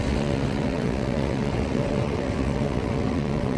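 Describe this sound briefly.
A steady, even rushing noise with a constant two-tone mechanical hum underneath, as of machinery or a motor running without change.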